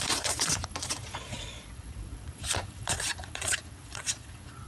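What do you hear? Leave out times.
Digimon trading cards handled in the hands: a quick rustle as cards are gathered up.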